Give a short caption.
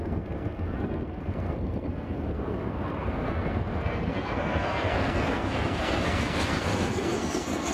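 Boeing 717 jet airliner passing close on landing approach.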